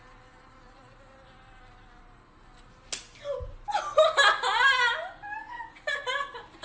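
A mosquito's whine played from a phone speaker held close to a sleeping man's head, faint and steady. About two and a half seconds in comes a sharp slap, then loud startled cries from the man and a couple more slaps.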